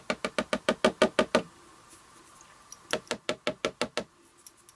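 Rapid, even finger taps pressing a sentiment stamp down onto card to transfer Versamark ink for embossing, about seven taps a second. There are about a dozen taps, then a short pause, then a second run of about seven.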